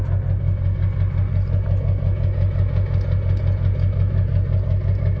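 Tow truck's engine idling steadily with an even, low pulse.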